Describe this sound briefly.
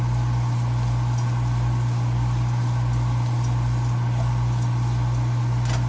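A steady low hum throughout, under a faint sizzle from potatoes frying in a nonstick skillet. A few short clicks of a utensil against the pan.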